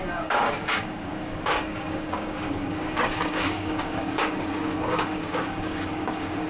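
Kitchenware clattering: a utensil stirring and knocking in a metal skillet, and tins and cups handled on the counter, giving several sharp knocks, the loudest about half a second in, over a steady hum.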